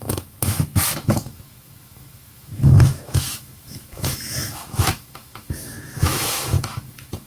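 Scattered short rustles and knocks close to the microphone as the camera is handled and set in place, then small movement and breathing noises; the loudest knock comes about two and a half seconds in.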